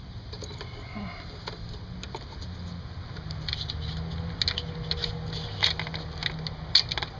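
Scattered light metallic clicks and taps of a socket wrench and extension being fitted onto a spark plug, coming more often in the second half, over a low steady hum.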